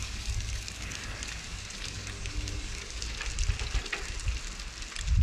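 Low wind rumble on a helmet-camera microphone, with faint scattered crackling from dirt and gravel under slowly rolling mountain-bike tyres.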